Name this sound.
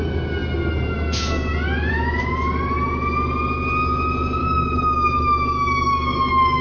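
siren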